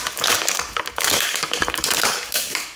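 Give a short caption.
Slime being peeled and squeezed by hand, making dense sticky crackling and popping.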